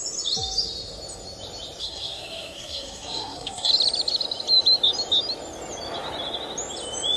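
Birds chirping and trilling over a steady background hiss, the busiest burst of calls about halfway through: outdoor nature ambience.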